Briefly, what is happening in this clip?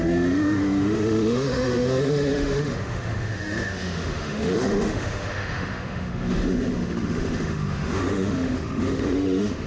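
Yamaha 250 two-stroke dirt bike engine under hard riding. The revs climb and drop over and over as the rider accelerates, shifts and backs off around the track.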